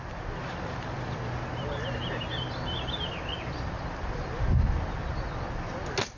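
Outdoor ambience of wind on the microphone, a steady rush with a low gust buffeting near the end, and a small bird chirping faintly in the middle.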